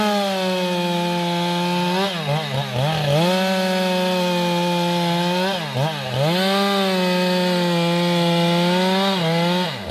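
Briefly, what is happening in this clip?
Stihl MS 462 chainsaw at high revs rip-cutting lengthwise through a squared log.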